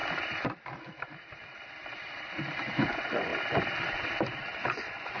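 Spiky fidget spinner spinning on a tabletop, its bearing giving a steady whir, with a few scattered clicks from handling.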